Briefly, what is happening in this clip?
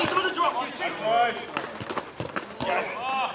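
Players' voices shouting and calling to each other during a soccer match, overlapping and too far off to make out, with a few sharp knocks of the ball.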